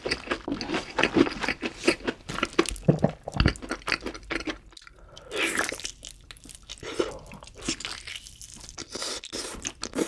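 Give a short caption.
Close-miked crunching and chewing of deep-fried shrimp toast (menbosha).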